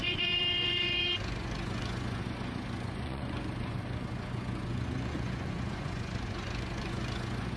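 A vehicle horn honks once, a steady held tone lasting about a second, then a steady low engine rumble runs on as the vehicle drives off.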